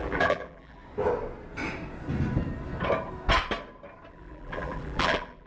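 Metal clanking of 25-pound weight plates and a barbell being handled and loaded: a series of sharp knocks, the two loudest about three and a half and five seconds in.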